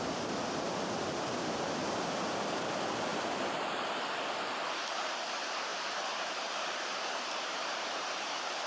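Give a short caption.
The Vydra, a boulder-strewn mountain river, rushing steadily over rocks.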